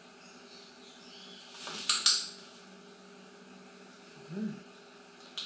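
A handheld training clicker snaps about one and a half seconds in, a sharp, loud double click-clack. A brief low voice sound follows near the end, then another short sharp tick.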